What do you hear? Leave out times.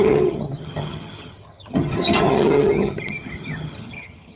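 John Deere 346 square baler's knotter and needle mechanism being worked slowly in short strokes.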